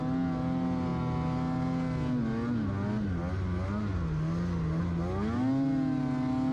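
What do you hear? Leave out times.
Snowmobile engine under hard throttle in deep powder, its pitch rising and falling again and again as the rider throttles on and off.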